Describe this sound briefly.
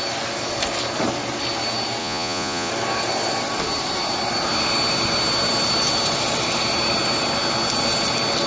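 Vacmaster vacuum cleaner running steadily, drawing air through its hose and wand along the carpet edge. Its motor gives a continuous whine over the rush of air.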